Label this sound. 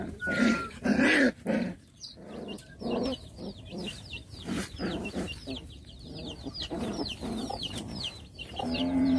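puppies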